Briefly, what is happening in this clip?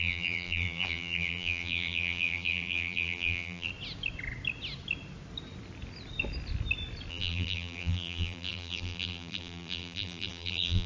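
Several songbirds singing and calling over one another in short repeated whistled phrases.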